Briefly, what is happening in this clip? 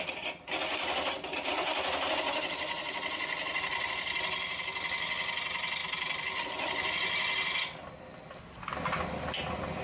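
A 5/8-inch bowl gouge shear-scraping the inside wall of a red cedar vase spinning on a wood lathe, with the lathe running. The scraping is steady and dips briefly a few times as the tool eases off the wood.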